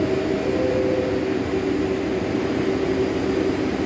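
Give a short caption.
R62A subway train on an elevated platform closing up and pulling out.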